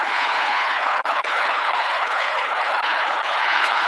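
Steady, even rush of distant vehicle noise.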